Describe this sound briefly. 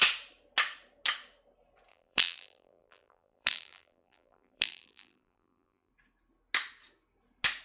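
Plastic cling wrap stretched over a plate of frozen dumplings being pierced with a chopstick to vent it for the microwave.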